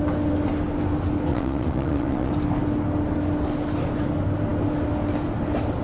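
A large cruise ship's machinery hums steadily with a constant low tone and a wash of noise while the ship is mooring.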